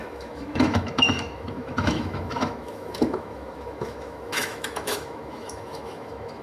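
Scattered light clicks, taps and rustles of hand tools and stiff cables being handled while battery and AC wires are fed into an inverter's terminal compartment and fastened down, with a short knock of a hammer-driven screwdriver just at the start and a brief squeak about a second in.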